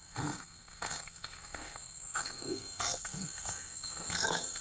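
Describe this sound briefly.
Digging into packed soil with a blade and a stick to open an underground hornet nest: irregular scraping and sharp knocking strikes, over a steady high-pitched chorus of night insects.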